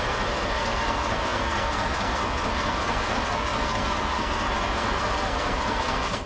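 Briggs & Stratton riding lawn mower engine cranking steadily on its electric starter, on choke, without firing; the cranking stops suddenly about six seconds in.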